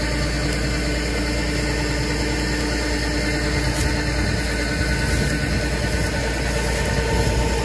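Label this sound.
combine harvester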